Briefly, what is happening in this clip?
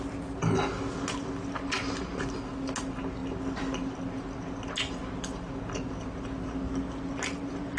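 Close-miked eating.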